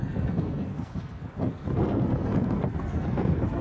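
Wind buffeting the microphone: a low, uneven rushing noise that gets louder about halfway through.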